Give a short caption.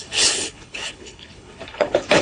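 A person eating with her hands: mouth smacks and clicks of chewing and sucking at food.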